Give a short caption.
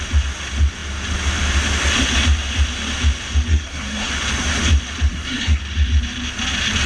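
Car driving at road speed: a steady rush of road and wind noise.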